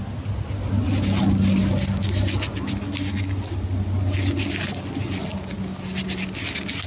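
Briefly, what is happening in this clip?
Dry shed snakeskin crinkling and rustling as it is handled in the fingers, in several separate bursts of crackle, over a steady low hum.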